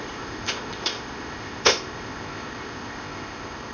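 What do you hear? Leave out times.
A click-type torque wrench set to 120 inch-pounds is tightening wooden-propeller hub bolts. It gives a few short sharp clicks.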